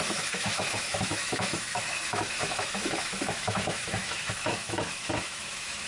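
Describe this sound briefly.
Beef strips in oyster sauce sizzling in hot oil in a wok.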